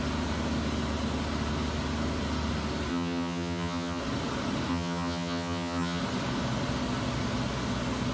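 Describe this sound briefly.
Piston engine and propeller of a single-engine light aircraft droning steadily in cruise flight, heard inside the cockpit.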